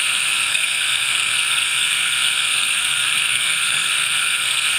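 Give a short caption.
HH-60 Pave Hawk helicopter in cruising flight, heard from a camera mounted on the outside of the airframe: a steady, unchanging rush of airflow and turbine noise with a low hum underneath.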